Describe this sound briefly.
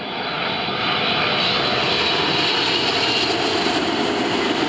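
Jet airliners on final approach passing low overhead with landing gear down.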